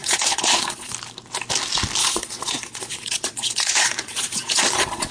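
Plastic wrapper of a trading card pack crinkling and crackling in irregular bursts as hands tear it open, loudest at the start and about four seconds in.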